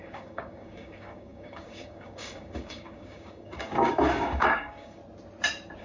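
Pie pastry, rolling pin and glass pie dish being handled on a wooden worktop: light scattered knocks and rustles, a louder run of knocks and scraping just after four seconds in, and one sharp click near the end.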